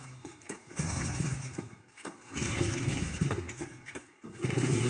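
Old Polaris snowmobile engine being pull-started by its recoil cord: a couple of pulls each turn it over with a short burst of engine noise, and near the end it catches and runs steadily and loudly.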